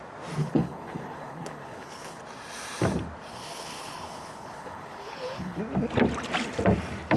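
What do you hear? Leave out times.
Wooden oars of a rowboat knocking in their oarlocks as they are handled and pulled: a few separate sharp knocks.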